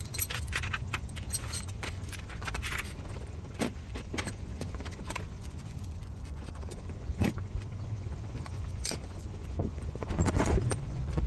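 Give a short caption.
Hand tools being picked up and gathered: scattered metallic clinks and clatter at irregular intervals.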